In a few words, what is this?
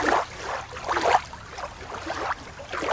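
water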